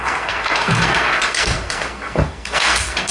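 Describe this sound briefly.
Clear plastic protective film being peeled off an OLED TV screen, crinkling and crackling in bursts, with a few sharper cracks.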